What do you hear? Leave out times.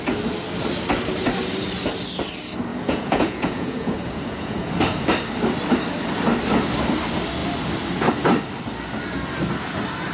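Kintetsu electric commuter train running along the platform, its wheels clacking over rail joints in a run of sharp clicks.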